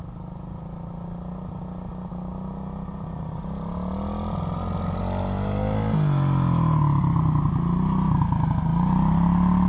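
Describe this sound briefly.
SSR Motorsports 110cc pit bike's single-cylinder four-stroke engine running as the bike is ridden around.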